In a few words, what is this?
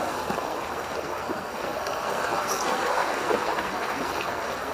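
waves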